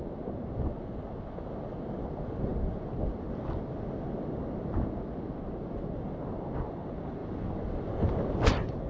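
Whitewater rapids of an alpine river at flood stage, a steady heavy rushing, heard from a kayak in the middle of the current. A few splashes come through it, with one loud sharp splash about eight seconds in.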